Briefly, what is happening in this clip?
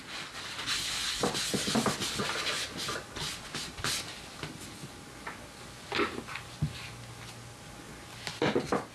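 Handling noises: soft rustling with a few scattered light clicks and knocks.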